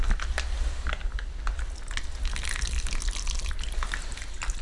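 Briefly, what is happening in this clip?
Irregular clicks and crinkling rustles of handling, plastic packaging among them, over a steady low rumble.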